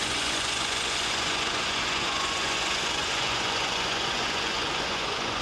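Steady, unbroken rush of aircraft turbine noise, such as a parked airliner's auxiliary power unit or engines, heavy in the upper hiss.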